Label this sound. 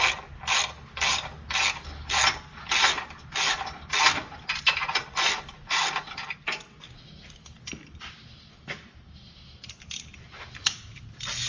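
ratchet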